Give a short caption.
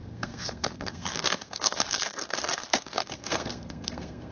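Stiff trading cards being flipped through and slid against each other by hand: a run of small clicks and snaps.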